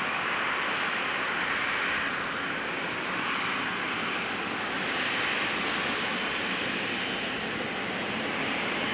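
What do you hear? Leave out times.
Jet engines of a Boeing 737-800 running at taxi power, with a steady, loud rushing turbofan noise throughout.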